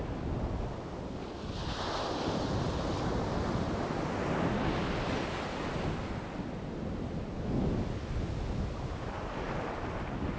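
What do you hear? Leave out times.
Surf breaking on a beach.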